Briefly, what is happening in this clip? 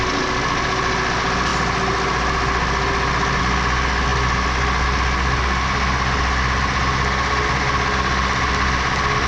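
Tractor engine running steadily under load while the tractor drives along a dirt field track, heard close to the front wheel.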